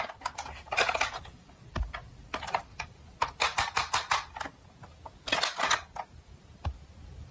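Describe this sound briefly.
Plastic toy fire truck being handled and turned over in a cardboard box: irregular bursts of clicking and rattling plastic.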